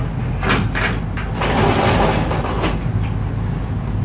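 Glass patio door being opened: a few sharp clicks, then about a second and a half of sliding, scraping noise that ends in a click.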